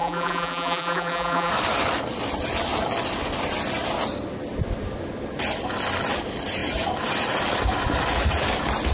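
Battery-powered 'Catch Me If You Can' cat toy running, its motor-driven wand scraping around under the fabric cover. From about seven and a half seconds in, dull thumps as the cat pounces on the cover.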